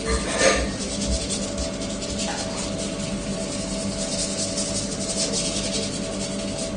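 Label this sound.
paintbrush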